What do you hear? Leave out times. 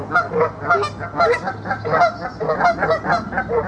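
Canada geese honking.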